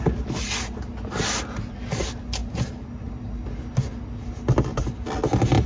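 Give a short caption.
Rubber weather stripping being pressed by hand back over the plastic cargo-area ceiling trim of a car's liftgate opening.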